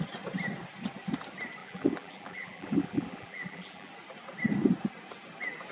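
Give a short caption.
Woodland ambience.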